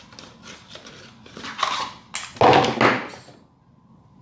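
A small paperboard box being opened and a plastic pump bottle slid out of it: crackling and scraping of cardboard and plastic, loudest about two and a half to three seconds in.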